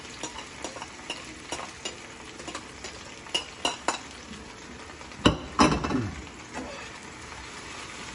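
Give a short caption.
Mushrooms and onions sizzling in hot oil in a stainless-steel skillet while a spoon stirs them, with frequent clicks of the spoon against the pan.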